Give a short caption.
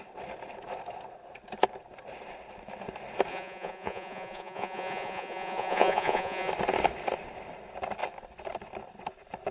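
Mountain bike descending a dirt trail: a steady rushing noise of the ride, with frequent sharp clicks and knocks as the bike rattles over bumps.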